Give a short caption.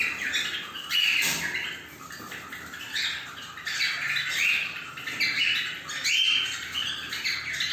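Several cockatiels calling over one another in short, rapidly repeated calls, with barely a pause.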